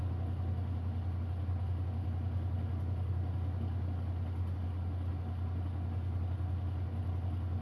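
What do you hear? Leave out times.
Kenmore 80 Series direct-drive top-loading washing machine spinning, motor and tub making a steady low hum.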